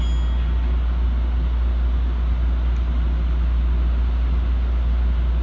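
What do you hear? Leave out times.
Osaka Monorail train running along its guideway, heard from inside the front cab: a steady low rumble of the rubber-tyred straddle-type monorail at speed.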